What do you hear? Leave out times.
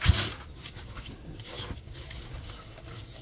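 Open wood fire crackling and popping as meat roasts on sticks in the flames.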